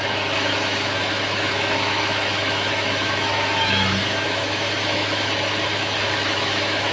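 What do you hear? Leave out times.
Hyundai wheeled excavator's diesel engine running steadily at a constant pitch while its boom and bucket dig into a sand pile.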